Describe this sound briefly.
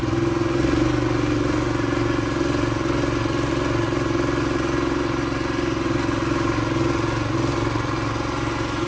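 Small engine of a walk-behind mini power tiller running steadily under load as it ploughs the soil.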